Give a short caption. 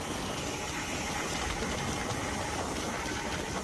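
1968 Evinrude 18 hp two-cylinder two-stroke outboard running steadily with the boat under way, on a run after its gearcase rebuild.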